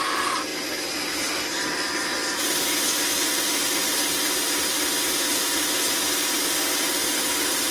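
Electric bench buffer motor running steadily, driving a milling cutter through a timing belt. A thin whine cuts off about half a second in, and a brighter hiss joins about two and a half seconds in.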